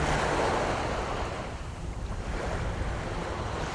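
Sea waves washing in and out: the surf swells about half a second in, falls back around two seconds, and builds again near the end.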